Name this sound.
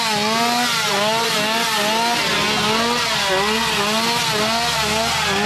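engine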